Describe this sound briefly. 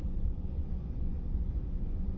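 Cummins ISM diesel engine of a 2000 Gillig Phantom transit bus idling steadily at a low, even rumble, heard from inside the bus cabin.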